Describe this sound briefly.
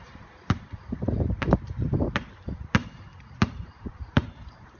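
A basketball dribbled on a concrete driveway.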